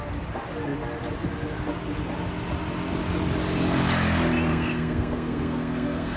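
A car overtaking close by, its engine and tyre noise swelling to a peak about three and a half seconds in and then fading, with a smaller swell of passing traffic near the end.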